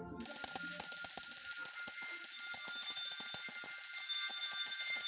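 Many small handbells shaken together by a group of children, a continuous shimmer of high ringing with little clicks of the clappers, starting about half a second in.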